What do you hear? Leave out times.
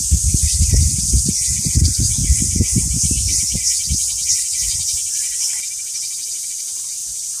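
Steady high-pitched chorus of forest insects.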